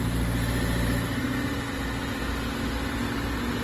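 A car engine idling steadily, a low hum with a slight change in tone about a second in.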